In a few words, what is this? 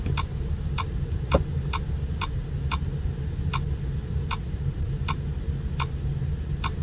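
ticking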